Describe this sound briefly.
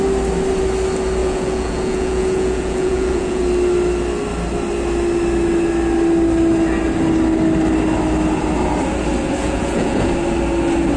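Keikyu electric commuter train running, heard from the cab.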